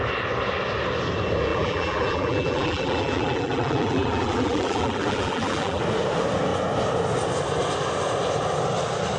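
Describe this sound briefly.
Boeing 737-400 airliner's CFM56 turbofan engines on final approach.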